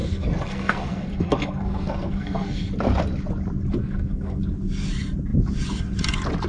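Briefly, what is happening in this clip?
Sounds of fishing from a boat as a fish is wound up from the bottom: small clicks and knocks of gear handling over a steady low hum.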